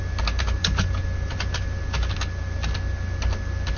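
Computer keyboard being typed on: an irregular run of key clicks, thickest in the first half and a few more near the end, over a steady low electrical hum.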